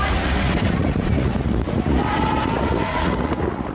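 Wind buffeting the microphone in a low, gusty rumble over outdoor ambience, with faint distant voices of people.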